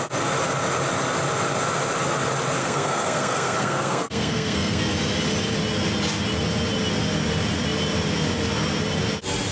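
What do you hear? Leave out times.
Steady roar of a gas burner firing a bronze-melting furnace.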